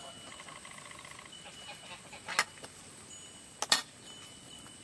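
Domestic geese honking: two short, loud honks about a second and a half apart, over a faint steady high chirping.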